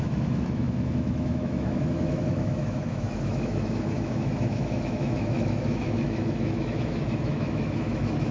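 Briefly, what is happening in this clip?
Classic American muscle cars and other vintage cars driving past one after another, a steady mix of engine and tyre noise.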